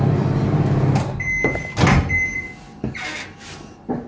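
Microwave oven humming through the last seconds of its cycle and cutting out about a second in, then two high beeps with a sharp click of the door latch opening between them. Fainter rustling and scraping follow as the bowl inside is handled.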